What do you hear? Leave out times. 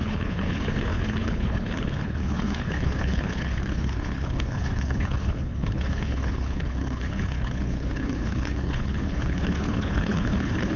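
Briggs & Stratton LO206 single-cylinder four-stroke kart engine running flat out under racing load, heard onboard, its note rising and falling a little through the corners.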